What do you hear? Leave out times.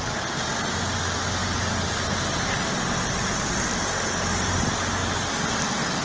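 Steady low engine hum with traffic noise.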